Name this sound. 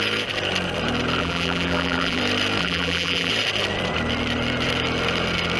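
ATV engine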